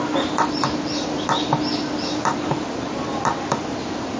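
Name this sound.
push-button switch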